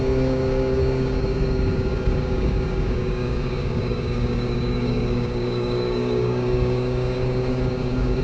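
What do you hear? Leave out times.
Honda CBR400RR (NC23) inline-four engine pulling away.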